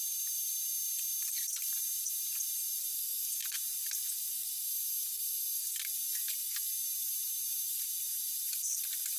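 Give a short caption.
Welding arc tacking a cross brace into the steel-tube fuselage frame: a steady high hiss with scattered sharp crackles, starting and stopping abruptly.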